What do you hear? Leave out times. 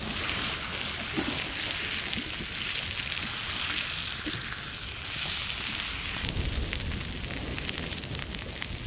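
Onglet (hanger) steak sizzling on a hot ridged cast-iron grill pan: a steady frying hiss full of fine crackles as the meat sears.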